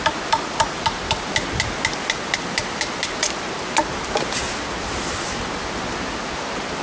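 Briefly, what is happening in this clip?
A wooden baton rapidly knocking the spine of a trapper knife to split small pieces of wood into kindling.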